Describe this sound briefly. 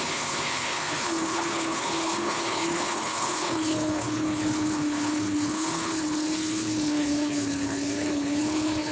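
Mega mud truck engines running loud at high revs as the trucks push through deep mud, the pitch held fairly steady with small rises and dips.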